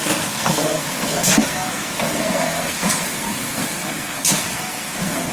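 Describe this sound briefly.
GWR Prairie 2-6-2 tank steam locomotive pulling away.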